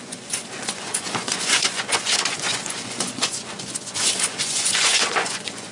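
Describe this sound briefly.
Paper plan sheets being pulled off foam board by hand.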